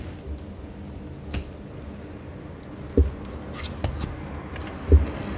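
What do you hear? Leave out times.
Tarot cards being shuffled and dealt onto a glass tabletop.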